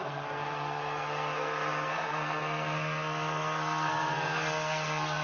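Trabant rally car's engine running hard at high, nearly steady revs as the car drives along the stage.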